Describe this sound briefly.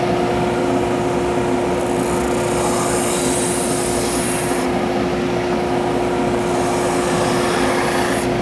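Bandsaw running and cutting a curved shape in a piece of plywood.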